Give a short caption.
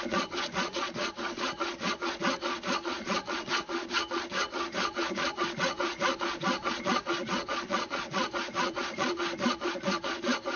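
Silky BigBoy 360 mm coarse-tooth folding pull saw cutting into a thick wooden log, with steady, rapid back-and-forth strokes.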